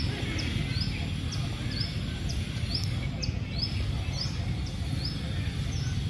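A bird repeating a short high chirp about twice a second, over a steady low rumble.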